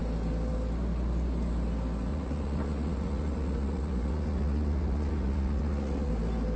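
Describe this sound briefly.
Hitachi 110 hydraulic excavator's diesel engine running steadily while it is being operated, a constant low drone.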